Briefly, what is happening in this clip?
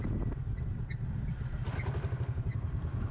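Rented golf cart driving along a paved road: a steady, loud rumble of the cart running.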